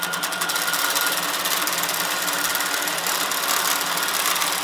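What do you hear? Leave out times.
Innova longarm quilting machine stitching under computer-guided autopilot, resuming its pattern after a thread break.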